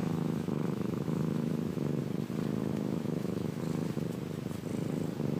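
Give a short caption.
F1 Savannah cat purring steadily and faintly while being petted, a sign of contentment.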